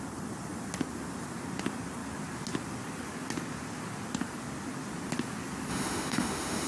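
Footsteps of boots on stone paving at a slow, even walking pace, about one quiet step a second, some with a double heel-toe click, over a faint hiss.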